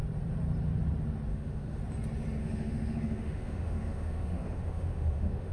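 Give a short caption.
Steady low rumble of a vehicle engine idling.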